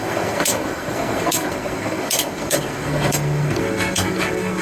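Beyblade Burst spinning tops clashing in a plastic stadium: about six sharp plastic-and-metal clacks at irregular spacing over a low steady whir.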